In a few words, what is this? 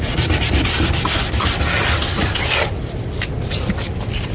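sanding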